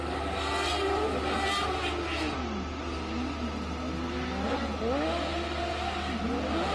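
Several autocross buggy engines revving hard on a dirt track, overlapping, their pitch rising and falling again and again as they accelerate, shift and lift off through the corners.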